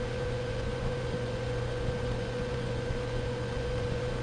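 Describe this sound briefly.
A steady, unchanging electrical hum with a constant pure tone over a background hiss, with no other sound.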